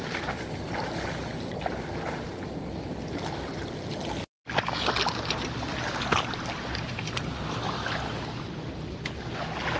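Feet wading through shallow, muddy floodwater, with water sloshing and splashing at each step, over steady wind noise on the microphone. The sound cuts out for a moment about halfway through.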